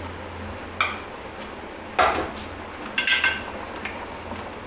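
Three light metal clinks of kitchen utensils as fried raisins are sprinkled over biryani rice in the pot, the last with a brief ringing tone.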